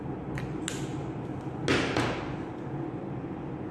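A couple of faint clicks, then two sharp knocks about a third of a second apart near the middle, the loudest sounds here: pens being set down and picked up on a hard tabletop. A steady low hum runs underneath.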